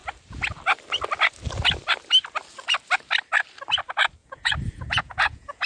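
Chukar partridges clucking: a rapid, irregular run of short, sharp clucks.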